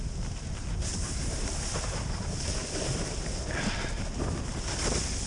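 Loud, steady wind buffeting the microphone of a camera worn by a skier moving downhill, with the hiss of skis on snow swelling a few times.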